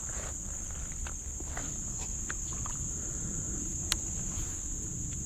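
Steady high-pitched buzz of insects in the creekside trees, over a low rumble, with a few faint clicks, one sharper about three and a half seconds in.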